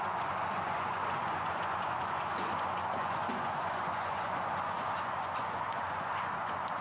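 Hoofbeats of a Percheron gelding trotting in hand on dirt: a run of faint, irregular footfalls over a steady background hiss.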